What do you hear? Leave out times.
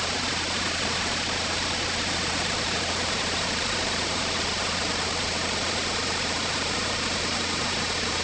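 A single continuous 8772 Hz sine-wave test tone: one steady, high-pitched pure tone that holds without change.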